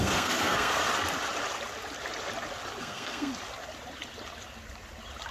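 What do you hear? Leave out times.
A person jumping into a creek swimming hole.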